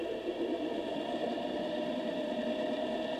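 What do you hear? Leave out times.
Boat engine noise heard underwater.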